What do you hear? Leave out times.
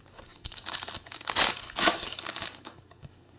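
Foil trading-card pack wrappers crinkling and tearing as a pack is opened and the cards handled.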